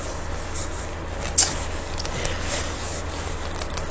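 A paper napkin rustling and crinkling in short bursts as it is handled and wiped at the mouth, with one sharper tap about one and a half seconds in, over a low steady hum.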